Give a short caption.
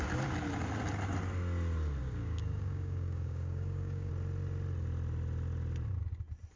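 Snowmobile engine running hard at high, steady revs.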